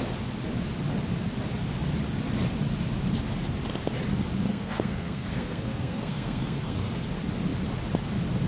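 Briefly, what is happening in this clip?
Crickets trilling steadily at night, a fast high-pitched pulsing without a break, over a low steady hum.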